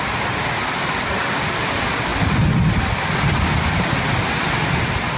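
Heavy rain pouring down in a windy storm, a steady dense hiss, with a louder low rumble about halfway through.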